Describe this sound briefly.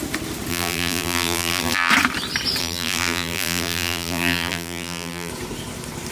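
Stiff palm leaves rustling and crackling as a steamed palm-leaf bundle is handled and opened, with steamed rice pattering onto a steel plate.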